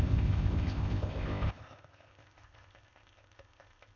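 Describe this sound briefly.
UTB Universal 445 tractor's three-cylinder diesel engine running while pulling a rotary tiller through garden soil.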